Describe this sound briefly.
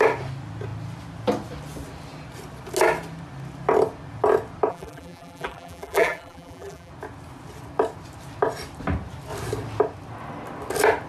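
Knife chopping kale stems on a wooden cutting board: sharp knocks of the blade against the board.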